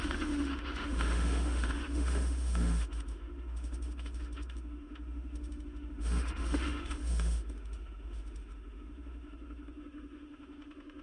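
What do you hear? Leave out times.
ATV engine running, heard close up from the front rack, with some knocks and rattles.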